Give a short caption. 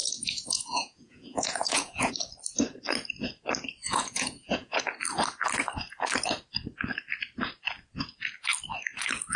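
Close-miked biting and chewing of a Pink Pig Bar (Dwaeji-bar), an ice cream bar with a crunchy pink-and-white crumb coating. Crisp crunching crackles come one after another, with short pauses between mouthfuls.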